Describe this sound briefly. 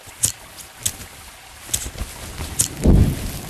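A campfire being lit by hand in a pile of sticks and newspaper: a run of sharp strikes.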